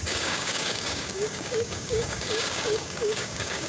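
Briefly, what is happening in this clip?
Thin black plastic bag crinkling and rustling while hands knead crumbly dough bait inside it.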